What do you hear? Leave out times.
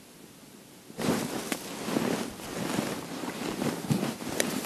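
Crunching snow and rustling winter clothing as the ice angler shifts his position over the ice hole, with scattered sharp crackles.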